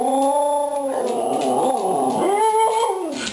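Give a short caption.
Dog yodelling for a treat.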